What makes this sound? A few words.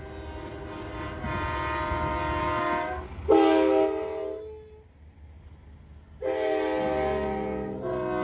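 truck horn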